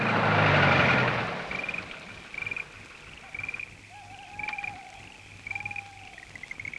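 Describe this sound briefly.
A car drives up.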